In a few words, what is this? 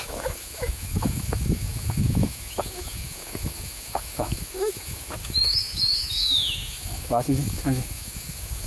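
forest ambience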